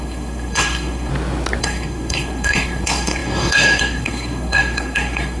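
A spoon clinking and scraping against a bowl while stirring a sauce: scattered light clinks, a few of them ringing briefly.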